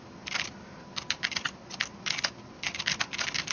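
Typing on a computer keyboard: irregular key clicks, a few at first, then quick runs of keystrokes from about half a second in.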